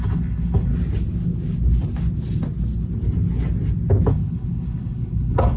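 Cloth wiping a whiteboard clean: faint, repeated rubbing strokes, with two light knocks in the second half.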